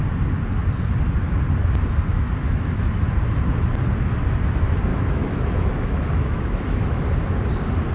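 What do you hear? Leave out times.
Steady low rumble of wind buffeting the microphone.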